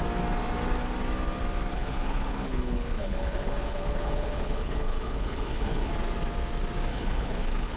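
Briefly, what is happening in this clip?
Honda Civic Si's K20Z3 2.0-litre four-cylinder engine heard from inside the cabin at track pace.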